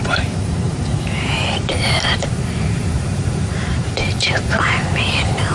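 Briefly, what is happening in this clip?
A man whispering softly in short, breathy phrases, with a few sharp clicks between them.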